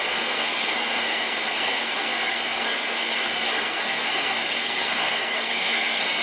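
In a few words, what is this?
gas torch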